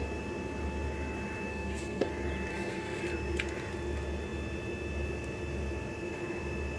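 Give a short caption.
Yeast-and-water feed being poured from a plastic tub into a daphnia culture tank: a steady trickle and splash of liquid falling into water, over a faint steady hum.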